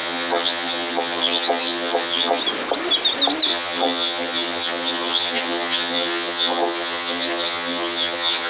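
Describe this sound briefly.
Day-old Scots Grey chicks peeping in many short, high chirps while the broody Scots Grey hen gives faint low clucks.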